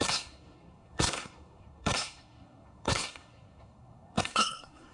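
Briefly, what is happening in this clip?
Suppressed shots from a Stribog SP9A3G 9mm roller-delayed blowback carbine firing subsonic 9mm through a Griffin Armament Rev 9 suppressor. The shooter fires quick double and triple taps first, and steel plates ring after several of those hits.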